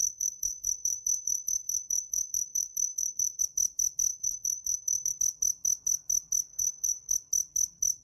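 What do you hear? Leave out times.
Cricket chirping.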